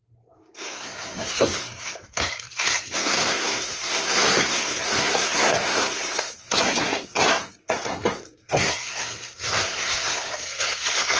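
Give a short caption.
Plastic snack wrappers and bubble wrap crinkling and rustling as they are handled, in irregular crackling bursts with brief pauses.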